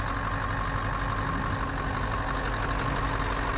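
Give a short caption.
Scania 164L 580's 15.6-litre V8 diesel engine idling steadily.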